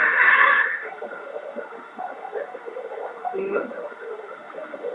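A high, drawn-out cry lasting about a second, then faint steady background noise with a brief low sound about three and a half seconds in.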